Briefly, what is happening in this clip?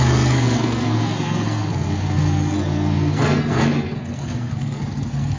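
Monster truck's big engine running at low speed, its pitch rising and falling as the throttle is worked.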